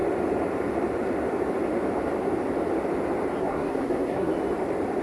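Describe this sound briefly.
Steady low rumble of a diesel locomotive, an LDE2100 (class 060-DA) with its Sulzer engine, with no distinct tones or knocks.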